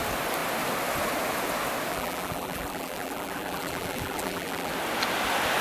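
Cold winter wind gusting through snow-laden pine branches: a steady rushing noise that eases a little midway and picks up again near the end.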